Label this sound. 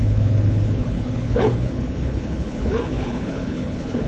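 dog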